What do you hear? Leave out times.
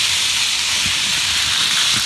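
Bachmann N scale Santa Fe steam locomotive and its freight cars running round the track: a steady high hissing whir from the small motor and wheels on the rails, swelling and fading as the train goes round.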